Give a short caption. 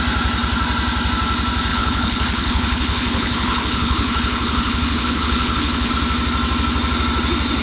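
Vertical band sawmill running steadily while its blade rips a log lengthwise, giving a constant machine drone with a steady high whine and hiss.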